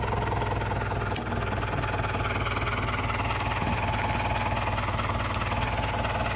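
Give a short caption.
Compact tractor engine running steadily, its note shifting a few times.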